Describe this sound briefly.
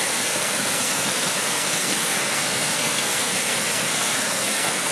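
A waterfall, a single thin stream of water plunging down a rock face into a shallow pool, making a steady, unbroken rushing hiss.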